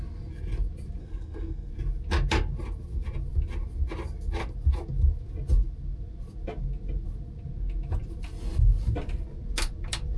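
Gloved hands working among wiring and fittings in a boat's battery compartment: scattered rubbing, small clicks and knocks, with a sharper pair of clicks about two seconds in and another pair near the end.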